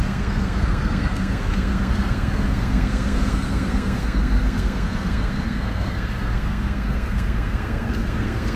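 Steady low outdoor background rumble with a faint constant hum running under it.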